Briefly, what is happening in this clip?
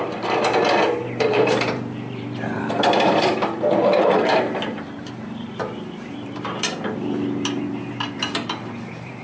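Steel deck of a Great Dane Super Surfer mower being grabbed and tipped up on its edge.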